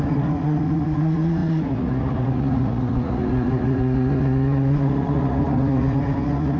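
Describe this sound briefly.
Onboard sound of a Rotax DD2 125cc two-stroke kart engine at racing speed. Its note climbs steadily under acceleration and drops sharply several times where it lifts off or shifts for corners.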